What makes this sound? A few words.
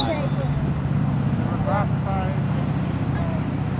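whistle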